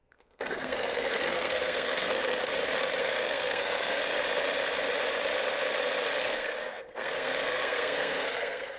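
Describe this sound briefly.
Electric mini food chopper running as its blade chops radishes.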